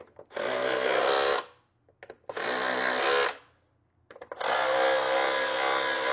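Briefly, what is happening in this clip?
Cordless impact driver hammering in four runs.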